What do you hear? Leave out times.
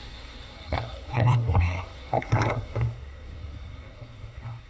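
Road traffic passing through an intersection on damp streets.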